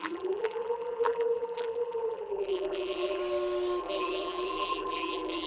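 Several wolves howling together in long, overlapping held notes that glide up at the start and drop in pitch partway through. Birds chirp over them from about halfway.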